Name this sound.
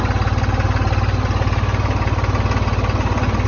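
toy motor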